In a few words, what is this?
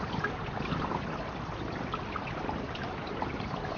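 stream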